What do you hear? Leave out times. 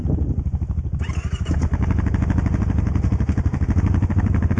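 Honda TRX700XX quad's single-cylinder engine running under throttle, heard from on board while riding a dirt trail.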